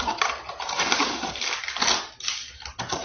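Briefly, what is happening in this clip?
Handling noises at a countertop: paper rustling and light clinks and knocks against a stainless steel mug.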